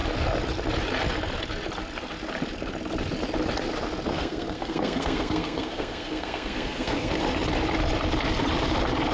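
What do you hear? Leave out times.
Canyon Spectral AL 6.0 full-suspension mountain bike riding down a dusty, rocky singletrack.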